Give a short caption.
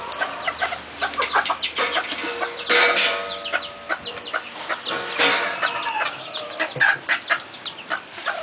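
Domestic chickens clucking, hens among their newly hatched chicks, with many short calls and a few louder ones.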